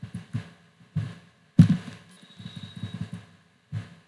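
A few sparse, irregular soft thumps and clicks from a computer mouse being clicked, the loudest just under two seconds in.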